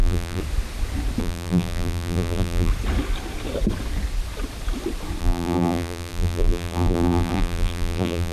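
Water lapping against the hull of a drifting jet ski under a steady low rumble of wind on the microphone, with scattered small clicks and knocks from a fishing reel being wound, one sharper knock about three and a half seconds in.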